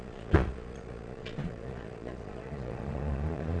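Mercedes-Benz Citaro facelift city bus engine idling, with one sharp knock about half a second in. The engine's low rumble grows louder over the last second or so.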